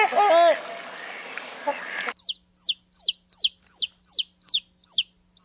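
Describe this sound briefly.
A run of animal sounds.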